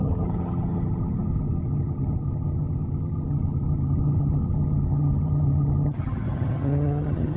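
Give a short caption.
Ferrari 812 Superfast's 6.5-litre V12 starting: a brief starter whirr.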